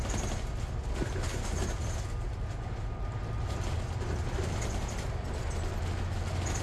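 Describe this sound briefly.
Scania N250UD double-decker bus running: a steady diesel engine drone and vehicle noise.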